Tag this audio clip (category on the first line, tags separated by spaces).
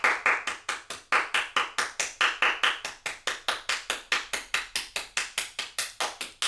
Sound effects > Human sounds and actions
person solo indoor NT5 clap AV2 XY individual Tascam Solo-crowd Applauding FR-AV2 Applaud clapping Applause Rode